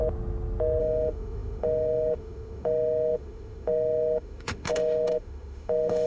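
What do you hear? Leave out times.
Telephone busy signal from a corded desk phone pulled off its cradle.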